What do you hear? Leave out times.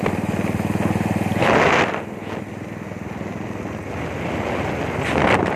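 Motorcycle engine running steadily while riding, with wind buffeting the microphone.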